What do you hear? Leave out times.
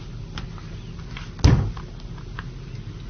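Metal fork clinking and tapping on a countertop while the edges of a pierogi are crimped, with small ticks and about five louder knocks scattered through.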